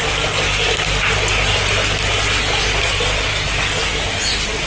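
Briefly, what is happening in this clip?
Steady trickle and splash of water falling into a garden koi pond.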